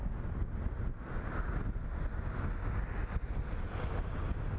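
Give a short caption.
Motorcycle riding at road speed: steady rush of wind and road noise over the bike-mounted microphone, heavy at the low end.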